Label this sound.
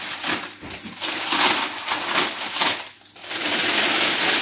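plastic bag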